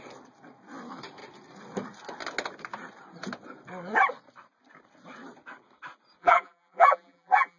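A dog barking at a raccoon. One bark comes about four seconds in, then a quick run of sharp barks about half a second apart near the end, over quieter scuffling before them.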